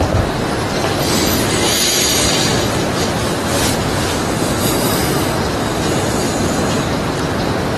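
A soft knock about half a second in as a small object is set down, then a long breath out through the nose lasting about a second, over faint room hiss.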